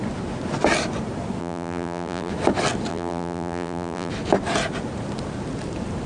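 Knife cutting tomatoes on a wooden cutting board: three sharp knocks of the blade on the board, about two seconds apart.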